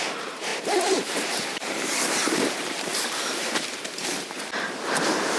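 Nylon down sleeping bag and down jacket rustling as they are handled, with a few sharper scrapes along the way.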